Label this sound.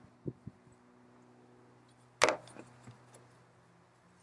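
clay on wheel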